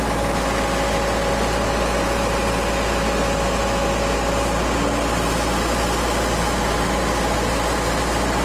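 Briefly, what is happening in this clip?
Case backhoe's diesel engine running steadily while the hoe bucket pushes a corrugated plastic pipe into place, with a whine on top that breaks off and returns several times.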